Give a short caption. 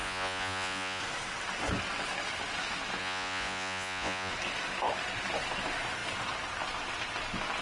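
Shredded cabbage sizzling steadily as it fries in a pan, stirred with a wooden spoon.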